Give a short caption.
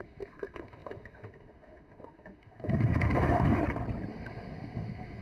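Scuba regulator breathing heard underwater.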